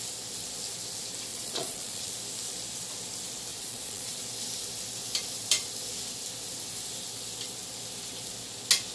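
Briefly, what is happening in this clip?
Barbecue chicken thighs sizzling on a Hamilton Beach electric grill, a steady hiss, with about five sharp clicks of a utensil against the grill as the pieces are flipped.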